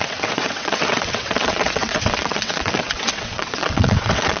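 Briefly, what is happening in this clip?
Rain falling, with a dense, irregular patter of drops striking close by over a steady hiss.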